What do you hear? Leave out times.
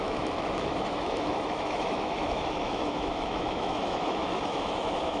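Steady loud rush of wind over the microphone mixed with the rumble of a gravity-powered speed trike's hard wheels rolling on asphalt at high speed, with no engine.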